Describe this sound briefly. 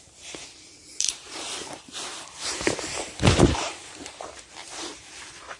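Irregular rustling and crunching.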